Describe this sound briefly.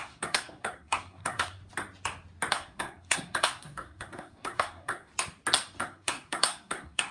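Table tennis rally.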